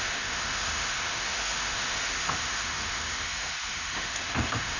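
Nimki dough pieces deep-frying in hot oil in a pot: a steady sizzle. A metal slotted spoon stirring them gives a few light clicks against the pot, mostly near the end.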